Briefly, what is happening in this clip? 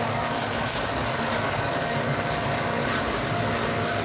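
Toro Ultra electric leaf blower vac running in vacuum mode, sucking dry leaves through its impeller into the bag.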